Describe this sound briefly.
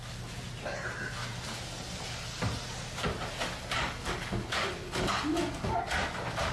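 Footsteps and a series of sharp knocks and clunks as a door is opened and shut.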